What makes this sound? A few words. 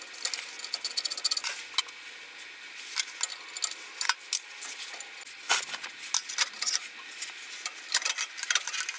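furnace parts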